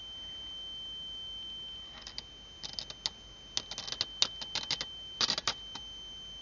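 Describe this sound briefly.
Homemade blocking-oscillator sound generator built around a small wall transformer, giving a steady high whistle.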